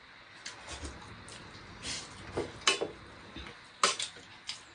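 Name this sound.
cutlery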